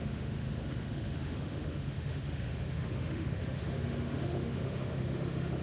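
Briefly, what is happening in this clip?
Steady low hum of an engine running.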